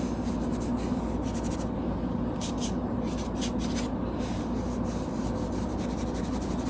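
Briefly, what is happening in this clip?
Paintbrush strokes scratching on a fabric tool bag as acrylic paint is brushed on, coming as short irregular strokes, over a steady low hum.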